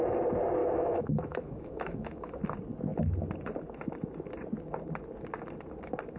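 Underwater sound: a steady boat-engine drone carried through the water cuts off abruptly about a second in. After it, scattered sharp clicks and crackles with a few low thumps.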